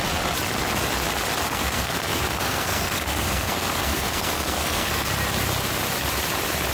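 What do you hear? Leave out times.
Rain falling steadily on a street.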